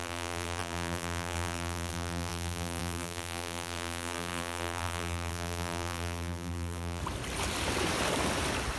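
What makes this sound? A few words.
lake waves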